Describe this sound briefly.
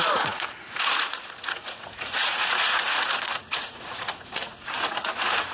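A large sheet of paper crinkling and crackling as it is handled and stuffed into a backpack, with the backpack's fabric rustling. The crackles come in uneven bursts.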